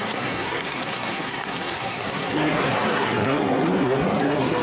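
Electric arc welding on steel plate: the arc's steady hiss and crackle, growing louder about halfway through.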